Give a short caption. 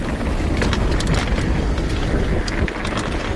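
Mountain bike rolling fast down a dirt flow trail: steady wind rumble on the microphone and tyre noise on dirt, with frequent sharp clicks and rattles from the bike and trail grit.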